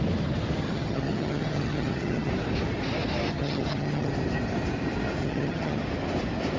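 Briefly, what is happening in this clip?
Freight train of boxcars and gondolas rolling past at close range.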